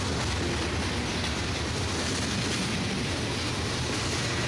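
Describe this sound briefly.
Empty covered hopper cars of a freight train rolling past at close range: steel wheels running on the rails make a steady, loud noise that is heaviest in the low end.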